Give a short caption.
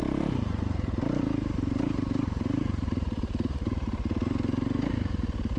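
Yamaha YZ450FX four-stroke single-cylinder dirt bike engine running at low revs on a trail ride.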